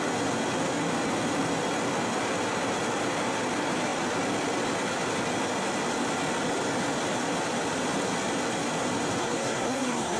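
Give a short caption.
A loud, steady rushing noise that never changes or breaks, with no rhythm or distinct events.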